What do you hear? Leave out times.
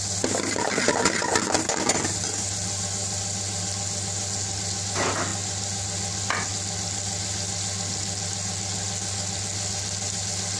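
Prawns sizzling in hot oil in an aluminium frying pan, a steady hiss over a steady low hum, with a metal ladle now and then scraping and clinking against the pan.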